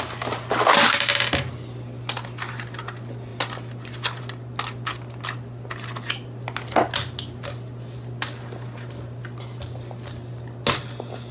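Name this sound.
finger taps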